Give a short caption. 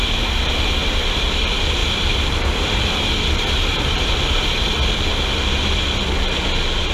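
Sport motorcycle cruising at a steady speed: heavy wind rush buffeting the mounted microphone, with the engine running underneath at a steady pitch that slowly drifts.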